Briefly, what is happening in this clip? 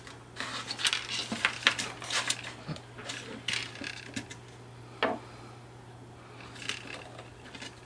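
3D-printed plastic prop parts being handled and pressed into a tight-fitting printed housing: scattered clicks, taps and plastic scraping on plastic.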